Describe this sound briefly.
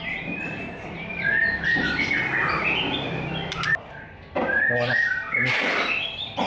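White-rumped shama (murai batu) singing.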